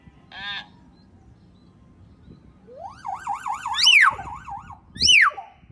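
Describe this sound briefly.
Hill myna calling.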